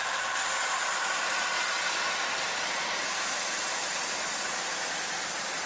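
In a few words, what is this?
pickup truck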